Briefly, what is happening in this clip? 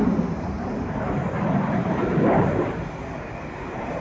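Jet aircraft flying past at an air show, engine noise swelling and fading as they pass.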